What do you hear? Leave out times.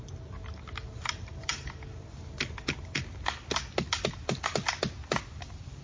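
A hand hammer striking repeatedly in sharp knocks. A few scattered blows come first.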